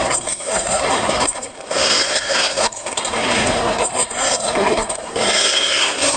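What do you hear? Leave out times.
Bench drill press boring bolt holes through a cast-iron brake disc: the bit grinds and rasps through the metal, the cutting noise broken by several brief pauses.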